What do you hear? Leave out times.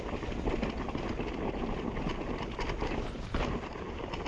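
Mountain bike rolling over a rocky trail: a continuous rumble from the tyres with dense rattling and clattering from the bike.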